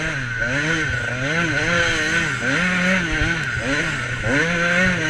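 KTM 85 two-stroke motocross bike engine heard from on board while riding, its revs rising and falling repeatedly as the throttle is worked.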